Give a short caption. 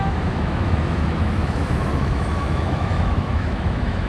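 Steady roar of heavy road traffic, engines and tyres.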